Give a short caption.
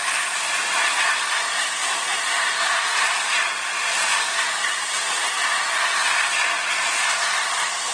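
Airbrush spraying acrylic paint with a steady hiss, over a steady low hum.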